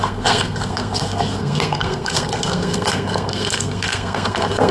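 Cardboard box flaps being pried open by hand and plastic packaging crinkling: an irregular run of small clicks and rustles, with a sharper snap about four and a half seconds in.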